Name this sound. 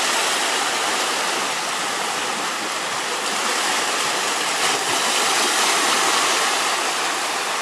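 sea waves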